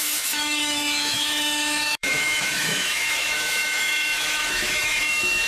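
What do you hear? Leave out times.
An electric power tool running steadily on wood and epoxy, a steady motor tone under a grinding, rubbing hiss.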